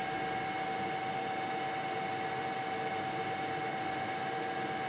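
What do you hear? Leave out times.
Milling machine spindle running at a steady speed with a steady whine, while a spotting drill is fed into a broken M4 screw to spot its centre.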